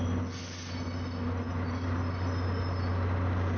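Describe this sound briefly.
Diesel locomotive engines running steadily close by: a loud low drone with a hum.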